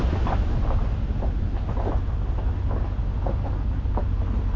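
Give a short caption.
Vehicle driving along a rough unsurfaced track.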